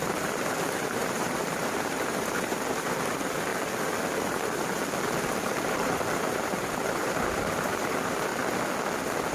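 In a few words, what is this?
rain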